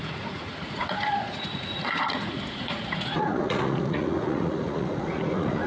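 Steel slotted spoon and steel bowl clinking and knocking against each other and the wok as fried soya chaap pieces are dished out, the loudest knocks a little past one and a half seconds in. From about three seconds in, a steady low background noise.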